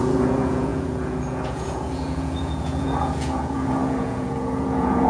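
Steady low mechanical hum made of several fixed tones, with a couple of faint taps.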